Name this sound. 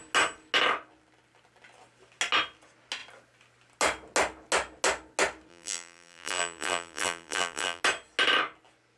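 hammer on anvil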